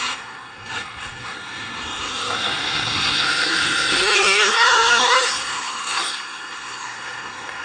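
Traxxas Jato 3.3 nitro RC truck's two-stroke nitro engine. A few short throttle blips, then a long full-throttle run with the pitch climbing steadily for about three and a half seconds, cut off abruptly when the throttle is released, followed by one short blip.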